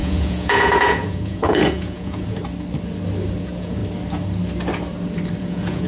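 Kitchenware clattering twice, about a second in and again just under two seconds in, each knock ringing briefly, then a faint steady hum and hiss.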